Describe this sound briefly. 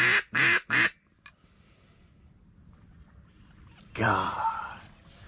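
Handheld duck call blown by a hunter at circling ducks.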